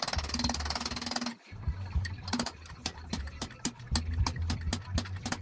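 A power ratchet runs with a fast, even rattle on the crankshaft snout while a timing gear goes on, then cuts off suddenly about one and a half seconds in. After that come a string of irregular metallic clicks and clinks from the tool and parts.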